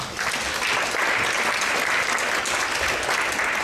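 Audience applauding: many hands clapping together in a steady patter.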